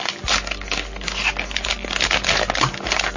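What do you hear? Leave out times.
Plastic blister pack of soft-plastic fishing baits crinkling and crackling irregularly as it is handled by hand.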